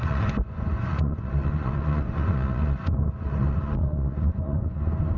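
Mini jet boat's engine running steadily under way, with wind and water rush over it that comes and goes.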